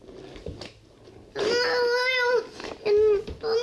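A young child's high-pitched wordless vocalising: one drawn-out call lasting about a second, then two shorter calls near the end.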